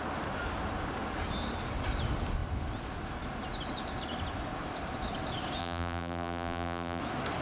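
Class 66 diesel locomotive's EMD two-stroke V12 engine running steadily as it draws a train of empty gypsum wagons slowly along the line, with small birds chirping in short bursts over it.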